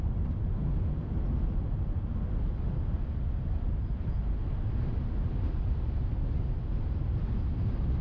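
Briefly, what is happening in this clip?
A car driving steadily: a continuous rush of wind over the car-mounted camera's microphone, mixed with road and tyre noise, heaviest in a low rumble.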